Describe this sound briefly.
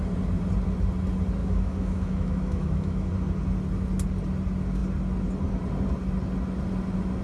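Cabin noise of an Airbus A319 rolling out on the runway after landing: a loud rumble of engines and wheels that eases gradually as the jet slows.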